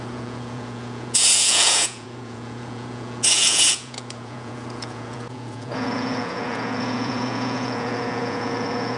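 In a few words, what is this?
metal lathe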